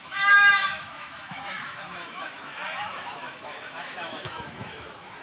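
A single loud shout held for about half a second, about half a second in, over faint distant voices and calls from the pitch.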